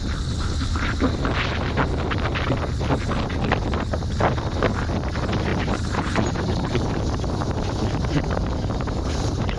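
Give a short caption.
Heavy wind buffeting the microphone, with a Ford Bronco rock-crawling buggy's engine running underneath as it crawls up a steep sandstone ledge.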